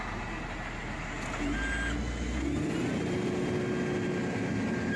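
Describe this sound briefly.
LiuGong motor grader's diesel engine running.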